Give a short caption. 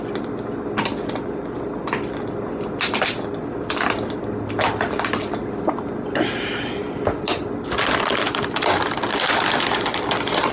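A plastic snack bag crinkling as it is handled and spicy ring-shaped chips crunching as they are eaten fast.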